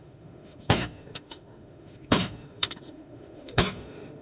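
Hammer blows on a rod-handled chisel cutting through an old steel leaf spring laid on an anvil block: three sharp metal strikes about a second and a half apart, each followed by a high ring.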